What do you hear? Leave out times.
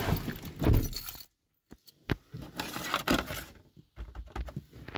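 Someone getting into a vehicle's cab: keys jangling, rustling and knocks of the door and seat.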